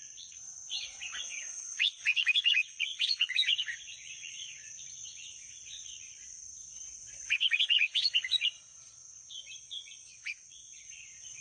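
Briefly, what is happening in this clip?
Red-whiskered bulbul singing.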